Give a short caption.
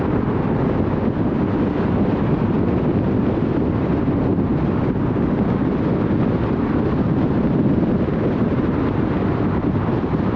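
A car driving at steady speed: a constant rumble of tyre and road noise with engine hum, without changes.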